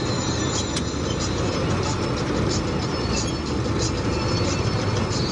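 Steady engine and road noise of a moving vehicle, with faint light rattles over it.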